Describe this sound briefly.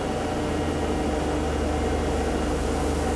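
Okamoto ACC-28-60EX column-type surface grinder running with its grinding wheel spinning: a steady machine hum with a high whine.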